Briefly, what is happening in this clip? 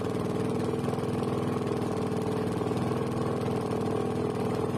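An engine on a motorised outrigger fishing boat running steadily at an even speed, with a constant hum that does not rise or fall.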